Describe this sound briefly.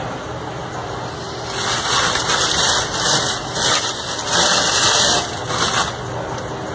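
Scissors snipping soft modelling paste make a few small sharp clicks.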